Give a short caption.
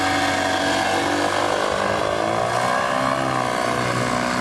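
Paramotor (powered paraglider) engine and propeller running in flight, its pitch rising and falling with the throttle.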